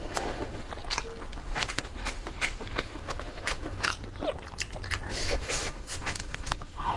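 Close-miked eating of crisp fried food: crunchy bites and chewing, with many sharp crackles that come thicker in the second half.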